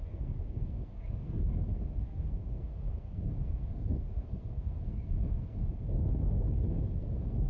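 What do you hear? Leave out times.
A car rolling slowly past close by.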